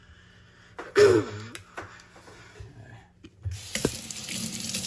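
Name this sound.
water tap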